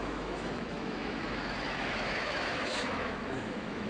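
Road traffic beside the pavement: a car's engine and tyre noise swell as it drives past close by, loudest about three seconds in, over a steady traffic hum.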